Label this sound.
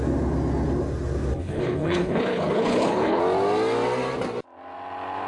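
car engine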